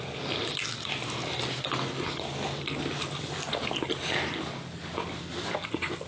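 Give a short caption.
Close-miked eating sounds: biting into and chewing breaded fried chicken fingers, with many small crunches.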